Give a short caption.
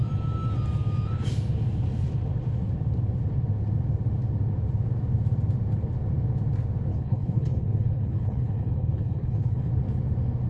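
Inside a 2011 NABI 40-SFW transit bus: its Cummins ISL9 straight-six diesel runs steadily at low revs.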